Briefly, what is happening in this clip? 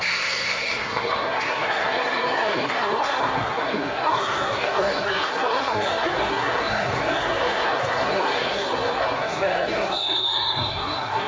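Basketball game in a gym: a crowd of voices talking and shouting, echoing in the hall, with a basketball bouncing on the hardwood court.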